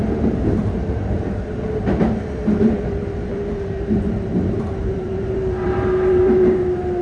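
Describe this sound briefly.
Keikyu 600 series train's Mitsubishi GTO-VVVF inverter sounding in several steadily falling tones as the train slows under braking, heard inside the passenger car.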